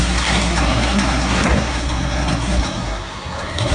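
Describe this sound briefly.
Rear-loading garbage truck's diesel engine idling steadily, with sharp metallic knocks.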